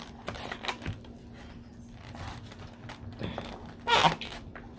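Knife and fork cutting through pancakes in a takeout container, making scattered scrapes, taps and crinkles, with a louder scrape about four seconds in.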